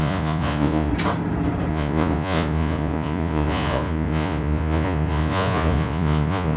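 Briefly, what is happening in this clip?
Diesel railcar running along jointed track, heard from inside the driver's cab. A steady engine hum under power carries over the wheels clicking on rail joints.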